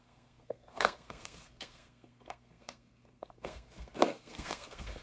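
Taped cardboard shipping box being opened, with scattered short crackles and scrapes of tape and cardboard.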